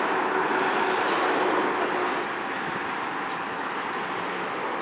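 An ore train hauled by a GE Dash C44EMi diesel-electric locomotive rolling slowly into a yard: a steady noisy rumble with two brief high squeals, about one and three and a half seconds in.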